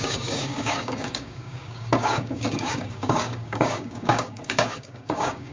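Long steel spatula scraping and turning thick chana dal paste against the sides and bottom of an aluminium pot, in repeated strokes about twice a second: the dal is being roasted (bhuna) in ghee for halwa.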